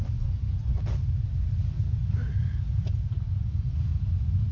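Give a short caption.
Wind buffeting the microphone: a continuous, uneven low rumble.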